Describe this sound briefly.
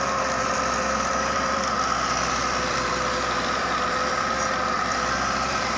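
Farm tractor engine running steadily under load while driving a rear-mounted rotary tiller that forms raised planting beds, with a steady high whine over the engine noise.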